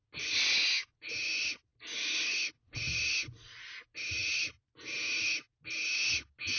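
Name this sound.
barn owlet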